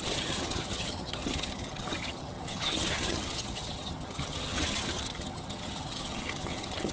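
Spatula mixing thick red velvet cake batter in a glass bowl: repeated soft squishing and scraping strokes.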